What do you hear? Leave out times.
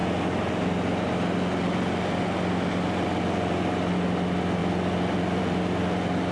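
Light aircraft's engine and propeller running at a steady cruise drone, heard from inside the cabin.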